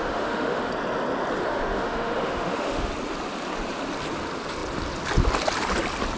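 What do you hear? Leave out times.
Shallow mountain stream running over a gravel riffle: a steady rush of moving water.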